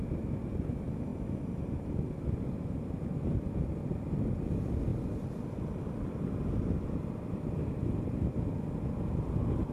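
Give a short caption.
Honda Africa Twin CRF1000L's parallel-twin engine running steadily at highway cruising speed, under heavy wind buffeting on the bike-mounted microphone.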